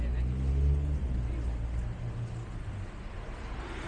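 Low engine rumble of a passing road vehicle on a town street, loudest in the first two seconds and then fading into general traffic noise.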